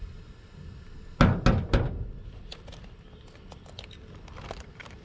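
An egg knocked three times in quick succession against a hard tabletop to crack it, followed by the light crinkling and clicking of a plastic zipper freezer bag being handled.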